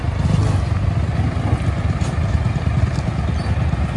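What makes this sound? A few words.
tractor engine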